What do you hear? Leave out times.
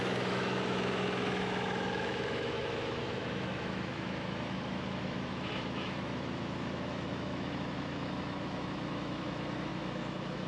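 Motorbike engine running under way.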